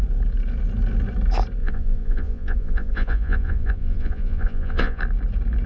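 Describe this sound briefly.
Wind buffeting the microphone and road rumble from a fixed-gear bicycle ride, with frequent sharp clicks and rattles.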